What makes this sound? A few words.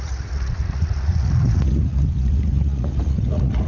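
wind noise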